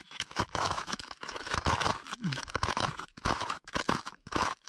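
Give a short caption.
Plastic scoop scraping and digging into rocky soil, with a quick, irregular run of crunching strokes as dirt and small stones are scooped out of a hole to recover a metal-detector target.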